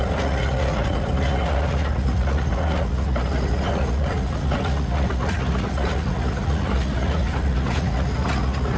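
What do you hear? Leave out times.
Running gear of Shay geared steam locomotive SL-31, heard up close at the truck while the engine is moving: the bevel-gear drive and wheels clatter steadily on the rails, with many small knocks over a constant low rumble.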